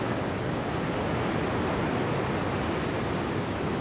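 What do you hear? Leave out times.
Steady roar of heavy surf breaking along the shore, mixed with strong wind.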